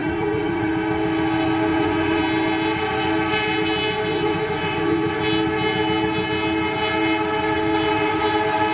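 A KAI diesel locomotive sounding one unbroken long blast on its horn, several notes at once, as the train approaches, over the rumble of the train on the track. This long blast is the Indonesian railway signal Semboyan 35.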